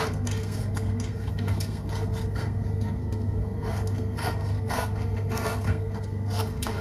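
Kitchen knife sawing back and forth through a soft psyllium bun with a crisp crust, a run of short rasping strokes about two a second. A steady low hum runs underneath.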